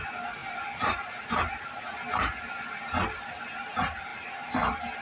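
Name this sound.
scissors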